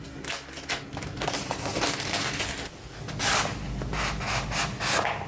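Cardboard smartwatch box being opened by gloved hands: rubbing and scraping as the inner tray slides out of its sleeve, with scattered small clicks and taps of the card.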